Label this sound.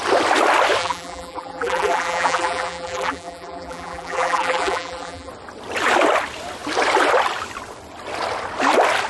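waves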